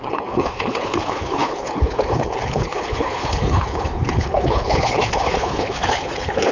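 A hooked catfish thrashing at the water's surface as it is reeled in, making a continuous run of irregular, hard splashes.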